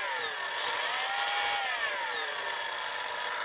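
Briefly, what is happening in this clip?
Proxxon FBS 220/E mini drill/grinder motor running with a steady whine, its pitch falling and rising several times as the speed control is turned.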